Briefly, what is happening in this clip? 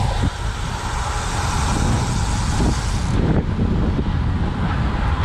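Steady wind rush and road noise while riding a road bike at speed, with heavy rumble from the wind.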